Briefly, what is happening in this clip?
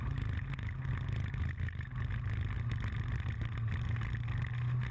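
Yamaha FJR inline-four sport-touring motorcycle at riding speed, its low engine note shifting slightly with the throttle under heavy wind rumble on the fairing-mounted camera. A constant clicking runs through it from the camera's loose mount rattling on the front fairing.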